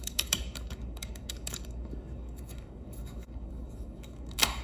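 LEGO plastic bricks being pulled apart and handled: a scattering of light clicks, with one sharper snap about four and a half seconds in.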